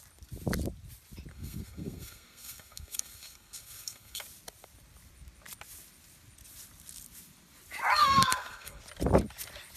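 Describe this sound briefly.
Bumps and knocks of a handheld phone being jostled as its holder runs about on grass, with short bursts of kids' voices shouting now and then.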